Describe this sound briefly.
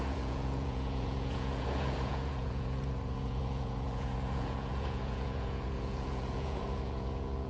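A boat's engine running steadily, a low even drone with a hum of several tones.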